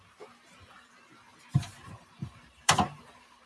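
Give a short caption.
Metal kitchenware clattering and clinking in a series of separate knocks as a wire cooling rack is fetched and handled.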